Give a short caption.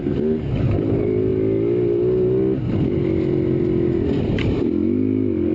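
Yamaha Blaster's single-cylinder two-stroke engine revving as the quad is ridden over a dirt trail, its pitch climbing and dropping again and again with the throttle and gear changes.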